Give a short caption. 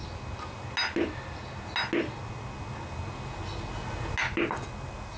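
About nine short, sharp metallic clinks, unevenly spaced and several in pairs, from parts being oiled inside the open crankcase of a Briggs & Stratton OHV Intek engine.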